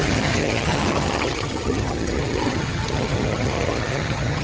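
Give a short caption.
Small waves washing up on a sandy beach, with wind rumbling on the microphone.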